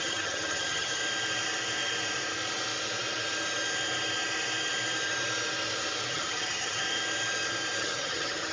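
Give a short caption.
Handheld craft heat gun running steadily, its small fan blowing hot air over wood cutouts to dry the chalk paste on them.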